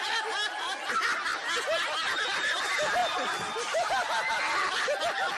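Studio audience laughing hard and clapping, with a man's loud laughter among it.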